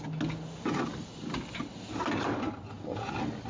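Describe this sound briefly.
Air impact wrench in short bursts of hissing and rattling, loosening the bolts of a front brake caliper bracket.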